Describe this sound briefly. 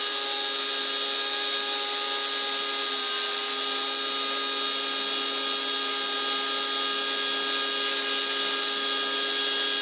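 Rotary-tool spindle of a homemade CNC router running at high speed while its small bit engraves a pattern into a wooden board: a steady whine, its pitch dipping slightly now and then as the cut goes on.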